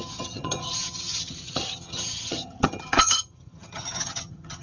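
Aerosol brake cleaner hissing in spurts onto a new brake rotor, with light metallic clinks and ringing from the metal parts being handled. The spraying stops about three and a half seconds in, leaving only a few small clicks.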